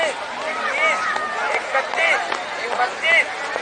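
Many men's voices calling and chattering at once over runners' footfalls on a dirt track, with a few sharp steps or taps standing out near the middle and near the end.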